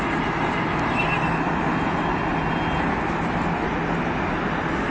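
Steady outdoor background noise: a constant rushing hum with no distinct events.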